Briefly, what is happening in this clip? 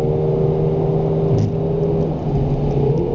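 Mercedes-AMG A 45's turbocharged 2.0-litre four-cylinder engine pulling hard on a track lap, heard from inside the cabin. Its pitch climbs and falls back at each gear change, several times.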